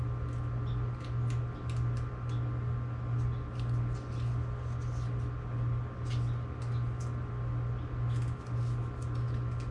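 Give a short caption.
Scattered light clicks and taps from hands working a Shimano XT M8020 hydraulic brake lever as it is squeezed during a brake bleed, over a steady low hum.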